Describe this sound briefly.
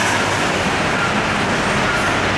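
Steady city street traffic noise: the continuous hum and hiss of cars and buses passing on wet, snowy roads below.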